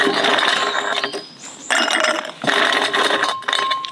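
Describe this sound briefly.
Ice cubes dropped into a tall drinking glass, clinking and clattering against the glass and each other in several bursts, with the glass ringing faintly.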